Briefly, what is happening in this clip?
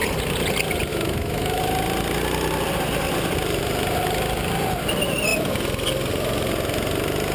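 Go-kart engine running under race load, its pitch rising and falling repeatedly as it accelerates and lifts through the corners.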